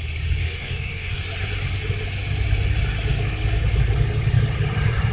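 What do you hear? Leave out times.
Car driving, heard from inside the cabin: a low engine and road rumble that grows steadily louder as the car picks up speed.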